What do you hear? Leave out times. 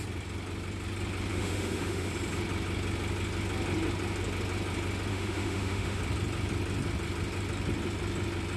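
Crane truck's engine running steadily at idle while its hydraulic crane holds a load.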